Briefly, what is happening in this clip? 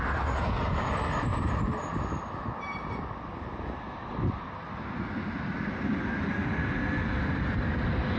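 Twin General Electric CF34-8C turbofans of a CRJ-700ER regional jet at takeoff power as it climbs out past overhead.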